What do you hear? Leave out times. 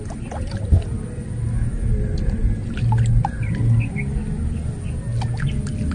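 Underwater sound picked up by a submerged camera while spearfishing: a low, muffled rumble of moving water with scattered sharp clicks and crackles.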